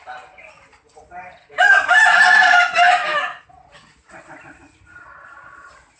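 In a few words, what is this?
rooster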